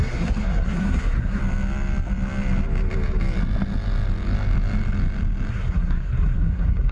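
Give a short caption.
Motorcycle-engined garden pulling tractor running hard under load, pulling the weight sled.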